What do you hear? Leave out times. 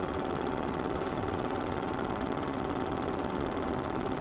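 Super 8 film projector running: a steady mechanical whir with a constant hum of several steady tones, unchanging throughout.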